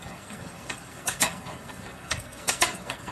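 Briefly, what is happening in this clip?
Light, irregular clicks and taps from a metal needle being worked through fabric-strip stitches as purl stitches are made, with the strips rubbing on the needle.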